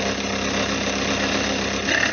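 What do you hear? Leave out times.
Benchtop milling machine running.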